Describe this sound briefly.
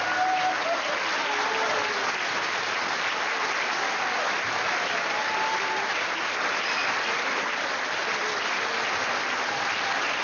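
Large audience applauding steadily after a concert, with voices calling out over the clapping.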